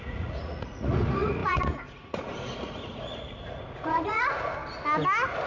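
A small child's high-pitched wordless vocalizing: a short gliding cry about a second in, then a run of rising and falling calls from about four seconds. A single sharp click falls between them.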